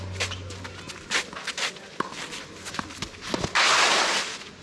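Sounds of tennis play on court: footsteps and a run of short, sharp knocks from ball and racket, with one loud hit about three and a half seconds in followed by a brief rushing, hiss-like noise lasting just under a second.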